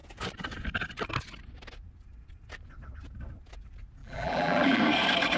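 Scattered clicks and knocks of metal parts and tools being handled. About four seconds in, a machine tool starts abruptly and runs much louder, a dense mechanical rattle with a few steady tones in it.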